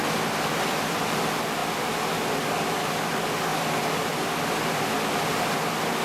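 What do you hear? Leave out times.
Vintage Penncrest 20-inch box fan with a Redmond motor running: a steady rush of air over a motor hum, with a little rattle from a grill that is missing a screw.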